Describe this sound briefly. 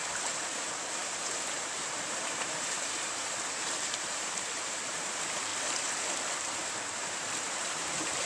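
River water rushing steadily over a small rapid.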